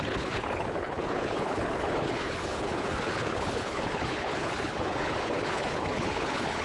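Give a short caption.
A Sea Ray 185 Sport runabout under way, its 4.3-litre V6 sterndrive engine running under a steady rush of wind on the microphone and water along the hull.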